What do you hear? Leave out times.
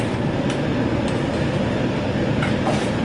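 Commercial wok range running steadily with a wok of onions frying over high heat.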